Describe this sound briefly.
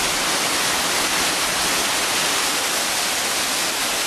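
Water rushing and pouring at a canal lock.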